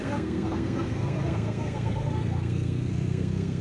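Motorcycle engine running close by, a deep steady rumble that grows louder about one and a half seconds in, over the hum of road traffic.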